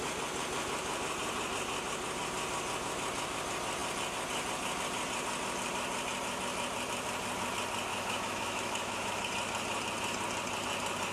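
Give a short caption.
Diesel-electric locomotive's engine running steadily as it pulls a passenger train away at low speed, with the coaches rolling past.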